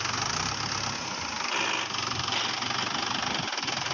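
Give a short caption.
Mahindra 585 DI XP Plus tractor's four-cylinder diesel engine running steadily.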